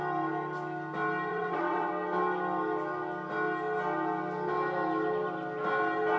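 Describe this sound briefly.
Swinging church bells ringing in one by one. The 13th-century Frauenglocke (F♯) rings alone.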